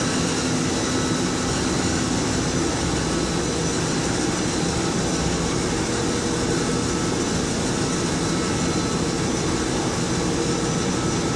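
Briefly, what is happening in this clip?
Polypropylene staple fiber production line machinery running: a loud, steady machine drone with several constant tones over a broad rushing noise.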